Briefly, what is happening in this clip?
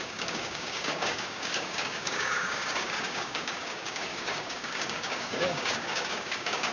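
Metal sockets and hand tools clinking and rattling in quick irregular clicks as someone rummages through a socket set to find the right size.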